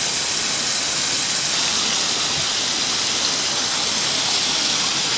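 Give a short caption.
Steady outdoor ambience.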